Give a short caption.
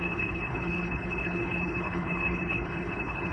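Amtrak passenger train pulling in beside the platform.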